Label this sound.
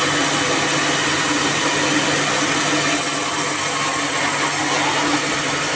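band sawmill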